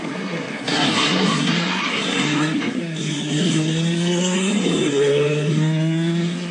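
Car engine accelerating through the gears: its pitch rises, drops at a gear change about two and a half seconds in, then rises again. Near the end there is a quick run of clicks and crackles.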